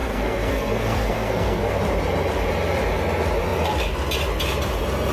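Steady loud roar of a gas burner under an aluminium wok, with a metal spatula scraping against the wok as fried rice is stirred; a few sharper clinks come between about three and a half and four and a half seconds in.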